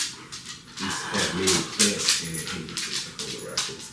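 A dog whining in a run of short, pitched calls starting about a second in, over a scatter of sharp clicks and knocks.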